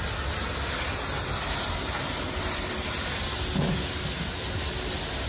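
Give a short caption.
Pressure-washer snow foam lance spraying foam onto a car.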